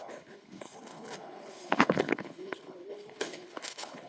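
A dog moving about on a hard floor, with a cluster of sharp clicks and scuffs about halfway through and a faint whine after it.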